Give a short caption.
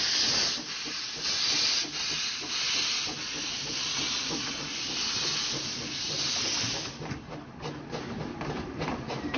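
Narrow-gauge steam locomotive pulling away with its cylinder cocks open.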